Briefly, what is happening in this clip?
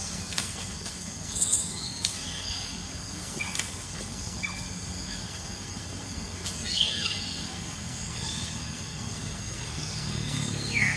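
Outdoor ambience: a steady high insect drone with a few short, downward-sliding bird chirps and scattered faint clicks.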